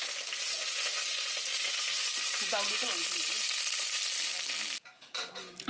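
Food frying in hot oil in a pan: a steady sizzle that cuts off abruptly about five seconds in. A few light knocks and a short voice follow near the end.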